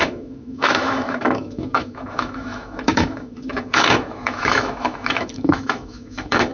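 Small plastic zip bags of diamond painting drills being slid, shuffled and picked up on a wooden tabletop: irregular light clicks and taps, with short bursts of plastic crinkling.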